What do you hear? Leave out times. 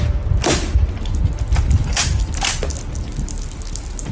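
Shots from an APS APM50 CO2-powered bolt-action airsoft sniper rifle.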